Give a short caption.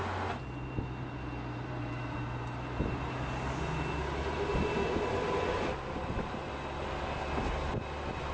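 Mercedes-Benz Actros hydrogen fuel-cell truck driving on a motorway: steady tyre and road rumble with a few steady whining tones, the sound changing abruptly several times.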